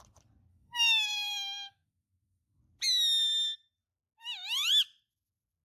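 Indian ringneck parakeet giving three loud, whistly calls: a drawn-out call about a second in that sags slightly in pitch, a shorter high call about three seconds in, and a wavering call that rises near the end.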